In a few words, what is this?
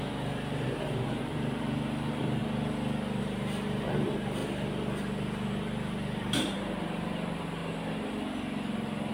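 machine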